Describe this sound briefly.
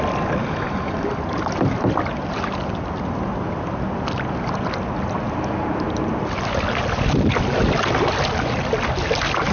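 Kayak paddling on open water: steady swish and splash of paddle strokes, with a few sharper splashes and knocks.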